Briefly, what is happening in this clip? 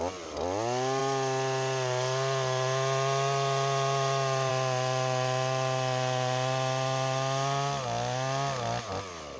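Dolmar gas chainsaw bucking a log into firewood rounds.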